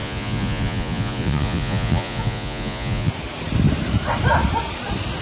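Steady hiss of a thin waterfall spraying down a mossy rock face onto stone.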